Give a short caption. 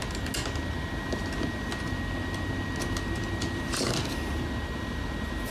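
A few light clicks and taps from drawing tools being handled off to the side.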